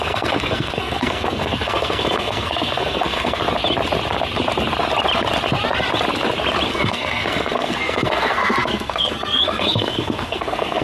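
A brood of ducklings pecking at feed in a plastic basin: a rapid, constant clatter of bills tapping the plastic, with short high peeps scattered through it, more of them in the second half.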